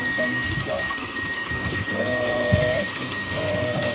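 A voice chanting a prayer in drawn-out, sung syllables: short bending notes, then a long held note in the middle and another near the end.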